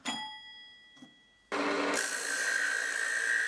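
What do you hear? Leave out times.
Drill press driving a large hole saw through plywood in three long stretches.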